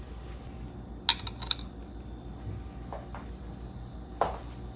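A handful of light clicks and clinks of small hard objects, such as tableware being handled, over a steady low hum; the sharpest comes about a second in.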